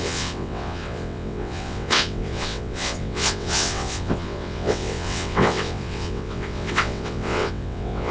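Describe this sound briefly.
Lenovo ThinkPad E14 Gen 4 bottom cover snapping onto its retention clips as it is pressed down around the edges.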